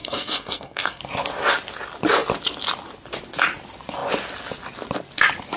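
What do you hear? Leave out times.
Close-miked eating of a whipped-cream cake layered with chocolate cookies: irregular wet bites, lip smacks and chewing, with sharp clicks here and there.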